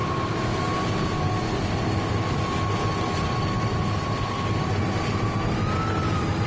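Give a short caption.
A Claas Jaguar forage harvester chopping maize and blowing it into a trailer, with the tractor running alongside.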